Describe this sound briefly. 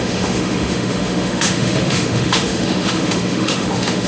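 Light clicks and taps of a kitten's paws and face against a glass jar lying on a wooden floor.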